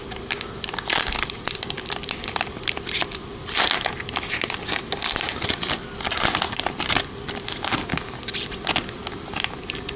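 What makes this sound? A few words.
foil wrapper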